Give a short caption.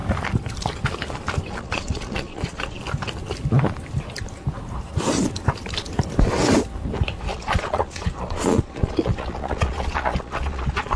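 Close-miked eating of spicy instant ramen with dumplings and rice cakes.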